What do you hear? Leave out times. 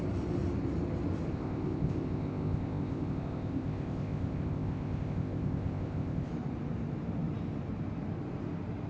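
Cabin sound of a Metro Cammell M-train slowing into a station: a steady rumble with a motor whine that falls gently in pitch.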